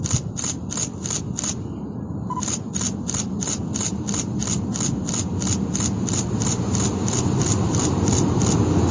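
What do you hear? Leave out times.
Diesel locomotive hauling a freight train approaching, its engine rumble growing steadily louder.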